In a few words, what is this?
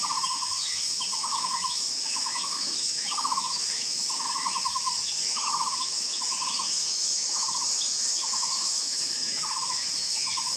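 barbet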